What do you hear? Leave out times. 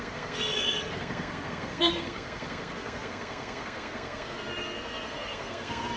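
Steady engine and street-traffic noise on a Kawasaki Ninja 400 crawling through congested town traffic.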